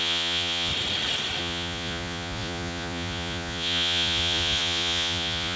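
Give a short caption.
PM Research model steam engine on a slow run, its steam exhaust hissing in regular puffs.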